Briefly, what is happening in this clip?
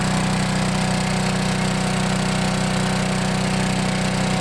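Honda EU2000i inverter generator's small single-cylinder four-stroke engine running steadily.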